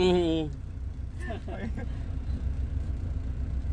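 FAW JH6 truck's diesel engine idling, a low steady rumble heard from inside the cab, with a short word spoken near the start.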